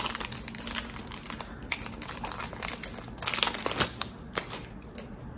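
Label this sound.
plastic wrapper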